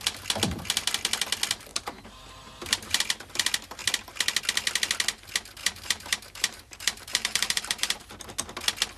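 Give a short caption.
Typewriter keys being struck in fast, continuous runs.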